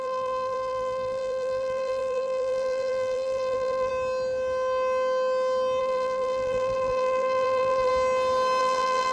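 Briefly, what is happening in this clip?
American Signal Corporation T-128 rotating outdoor warning siren sounding a steady single-tone alert, its loudness swelling and fading as the horn turns.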